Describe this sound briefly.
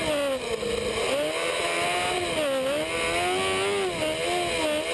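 Formula SAE race car engine heard from on board.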